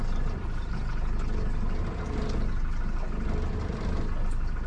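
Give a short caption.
Boat engine running steadily, a continuous low rumble with a few faint knocks over it.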